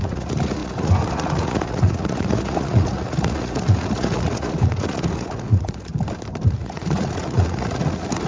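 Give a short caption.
Heavy rain pouring down in a thunderstorm, a dense steady hiss.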